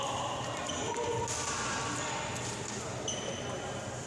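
Badminton play in a large echoing sports hall: short high-pitched squeaks of court shoes on the wooden floor, with shuttlecock hits and indistinct voices in the background.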